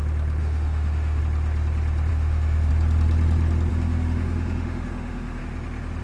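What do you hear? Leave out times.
Heavy diesel engine of earthmoving machinery running at a steady low pitch.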